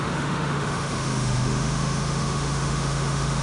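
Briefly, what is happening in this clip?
Wood-Mizer LT40 portable band sawmill running steadily while sawing a cherry log.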